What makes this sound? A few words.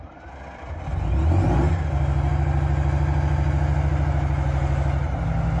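tank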